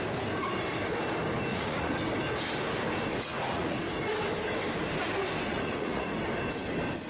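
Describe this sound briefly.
Freight train of intermodal spine cars loaded with 53-foot trailers rolling past: a steady, loud rumble of steel wheels on the rails.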